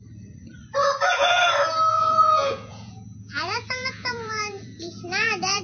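A rooster crowing once, about a second in, its call ending in a long held note.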